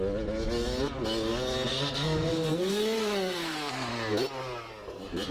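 Dirt bike engine revving: its pitch climbs to a peak about three seconds in, then falls away as the throttle comes off.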